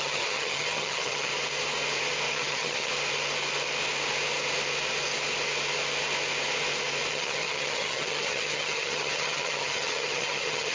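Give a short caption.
Ninja Kitchen System 1200 blender running steadily, its blades churning frozen fruit and water into a purée.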